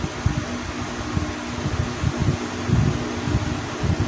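Steady low machine hum with uneven low rumbling underneath, as background noise with no distinct event.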